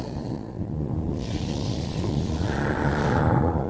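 A person's slow breath in, faint and lasting about two seconds, beginning about one and a half seconds in.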